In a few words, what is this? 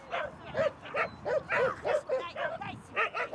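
dog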